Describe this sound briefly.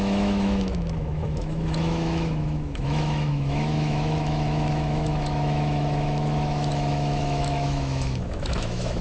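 Off-road 4x4's engine driving hard along a rough dirt track, heard from inside the cab. Its pitch rises and falls with throttle and gear changes.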